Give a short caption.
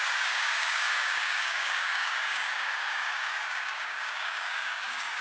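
Lionel O-27 toy train running on three-rail track.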